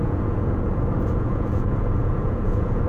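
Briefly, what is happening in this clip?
Steady engine and tyre noise of a car on the move, heard from inside the cabin as an even low rumble.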